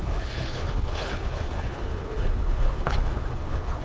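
Steady low rumble inside a car cabin, with one short click about three seconds in.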